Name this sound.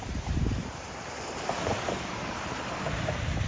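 wind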